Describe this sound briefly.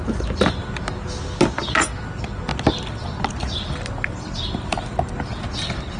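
Sharp plastic clicks and knocks as the snap-on lid of a plastic food container is pried off and set down.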